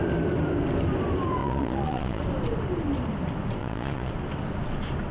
Sound effects > Vehicles
Tram00044820TramArriving
Tram arriving to a nearby stop. Recorded during the winter in an urban environment. Recorded at Tampere, Hervanta. The recording was done using the Rode VideoMic.
tram, transportation, winter, field-recording